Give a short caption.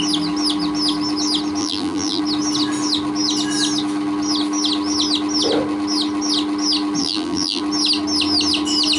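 Chicks peeping.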